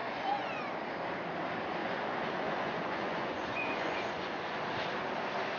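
Airbus A350-900 airliner on final approach, its Rolls-Royce Trent XWB turbofans giving a steady rush of jet noise. A few brief high chirps sound faintly over it.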